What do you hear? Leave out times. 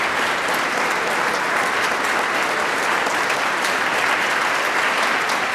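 Large concert audience applauding steadily and at length in a cathedral, right after a choral piece ends.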